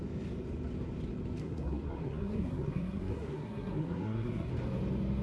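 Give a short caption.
Mercedes-Benz O530LE Citaro low-entry city bus heard from inside the passenger cabin while driving. Its engine drone climbs in pitch and falls back several times as the bus accelerates and changes gear, over a steady road rumble.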